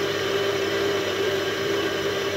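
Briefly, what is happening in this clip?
Mini milling machine's spindle motor running at a steady speed with a constant hum and whine, while a fine 2.6 mm drill bit is fed slowly through a small steel slide bar.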